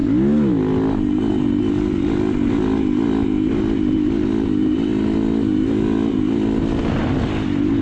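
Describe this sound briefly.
Honda GX270 single-cylinder four-stroke engine of a go-kart running under way, its pitch rising and falling with the throttle.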